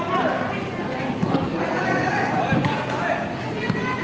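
A basketball being dribbled on a concrete court, a few short bounces, over the steady chatter of a crowd of spectators.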